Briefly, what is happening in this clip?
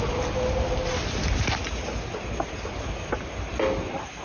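Insects trilling steadily at a high pitch.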